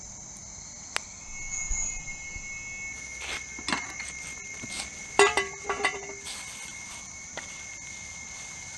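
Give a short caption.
Steady chorus of crickets and other insects.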